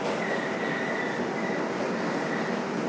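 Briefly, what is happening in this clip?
R142 subway car running, with a steady rumble of wheels on rail.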